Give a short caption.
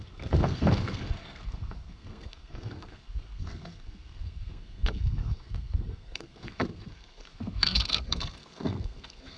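Kayak moving on a calm river: irregular water splashes and knocks against the plastic hull, with gusts of wind rumbling on the microphone.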